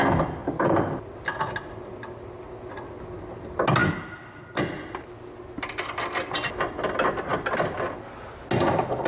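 Hand ratchet wrench clicking in quick runs as the bolt through the Panhard bar end and its bracket is tightened, with a few metal clinks and one sharp knock about three and a half seconds in as the spacers and bolt are fitted.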